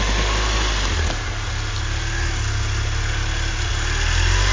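Engine of an all-terrain vehicle on large tyres running as it drives through snow, a steady low rumble that revs up and eases back near the end.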